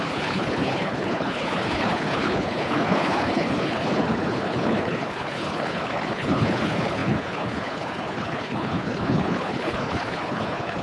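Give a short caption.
Wind buffeting the microphone over the wash of choppy sea water.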